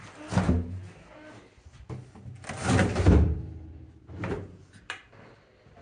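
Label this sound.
refrigerator door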